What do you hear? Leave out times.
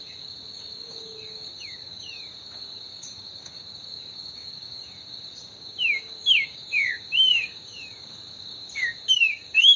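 Green-winged saltator (trinca-ferro) singing in runs of short, loud whistled notes.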